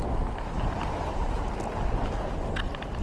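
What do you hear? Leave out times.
Wind rushing over a bike-mounted camera's microphone as a road bicycle is ridden at speed: a loud, steady rumble.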